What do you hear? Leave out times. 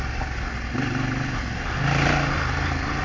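Yamaha Ténéré 700's parallel-twin engine running at low speed on a rough dirt track, the throttle opening and closing a little, with a few brief knocks and rattles as the bike goes over bumps.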